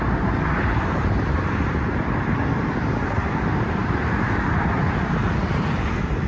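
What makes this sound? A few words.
wind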